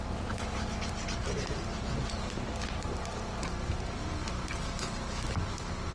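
Knife slicing raw pork on a plastic cutting board: scattered sharp clicks and taps over a steady low hum.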